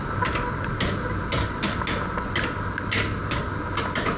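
Keys being typed on a Commodore 64 keyboard: separate short clicks at an uneven pace of about three a second.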